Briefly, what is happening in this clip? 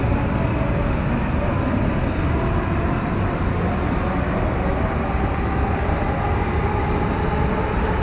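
A train running on elevated tracks close by.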